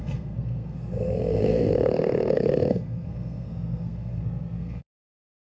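A sleeping puppy snoring, with one longer pitched snore lasting about two seconds, over a steady low hum. The sound stops suddenly about four and a half seconds in.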